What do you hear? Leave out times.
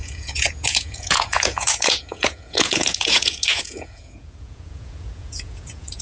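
Slime being stretched, squeezed and pressed by hand.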